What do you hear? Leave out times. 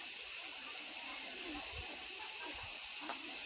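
A steady, high-pitched chorus of insects.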